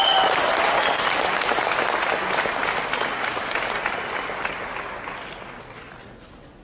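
Audience applauding, many hands clapping, loudest at the start and dying away over about six seconds.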